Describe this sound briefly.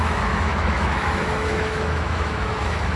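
Wind buffeting the microphone: a steady low rumble under a hiss.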